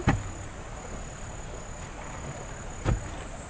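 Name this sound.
insects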